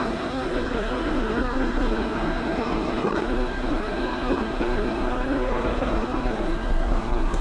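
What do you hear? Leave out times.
Amarey A900 robot vacuum running.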